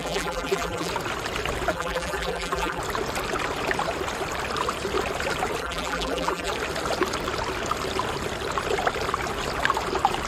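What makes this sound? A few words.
stream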